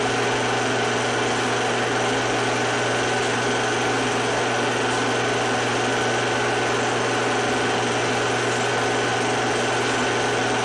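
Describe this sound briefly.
A film projector running steadily, its motor giving a constant hum and a mechanical running noise that does not change.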